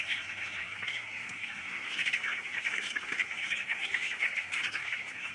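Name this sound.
chicken flock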